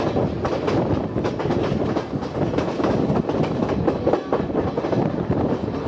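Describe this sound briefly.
Passenger train of Sri Lanka Railways running steadily, its wheels clattering over the rail joints in a constant clickety-clack, heard loud through an open carriage window.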